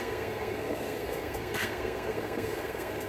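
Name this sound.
background hum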